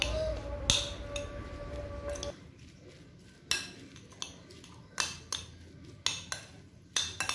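Metal spoon stirring mashed tofu with chopped spring onion and carrot in a bowl, clinking and scraping against the bowl's sides in irregular strokes, about one or two a second.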